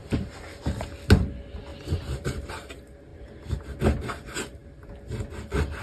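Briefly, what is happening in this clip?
Food-prep handling: irregular knocks, clatters and scraping of utensils against wood and cookware.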